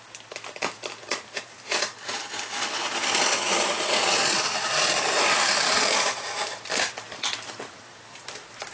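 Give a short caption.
Hands picking at, scraping and peeling plastic packing tape and plastic wrap on a cardboard shipping box, with a cutter working the tape.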